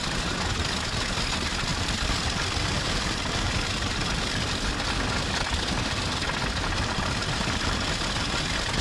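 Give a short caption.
Electric guitar and bass guitar dragged along wet asphalt, their pickups sending the scraping straight into the recording, together with a drum kit rattling over the road.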